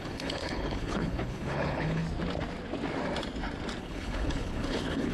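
Mountain bike riding over a dirt trail: steady tyre and drivetrain noise with rattling, and a few sharp clicks near the start and again about three seconds in.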